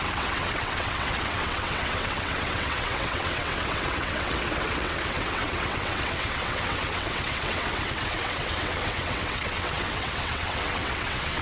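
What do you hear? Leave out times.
Tube well outlet pipe gushing a heavy jet of water into a brick tank and over a dog standing in it: a steady rushing splash with a low hum underneath.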